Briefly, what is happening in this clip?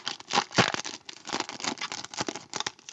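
Foil wrapper of a trading-card pack being torn open and crinkled by hand.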